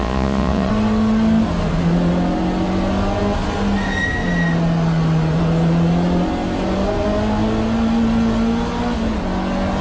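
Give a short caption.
Lancia Delta HF Integrale race car's turbocharged four-cylinder engine heard from inside the cabin, revving up and dropping back again and again through gear changes as it laps the circuit, with a faint high whine that rises with each pull.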